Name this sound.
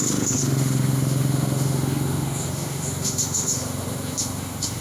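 engine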